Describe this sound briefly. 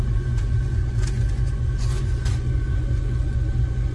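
Car-audio subwoofers driven by Taramps Smart 8K amplifiers playing a 25 Hz test tone at full power during an SPL burp.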